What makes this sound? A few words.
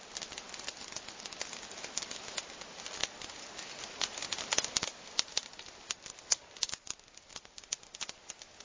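charcoal fire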